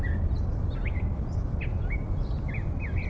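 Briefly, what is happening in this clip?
Small birds chirping in many short, quick calls over a steady low background hum.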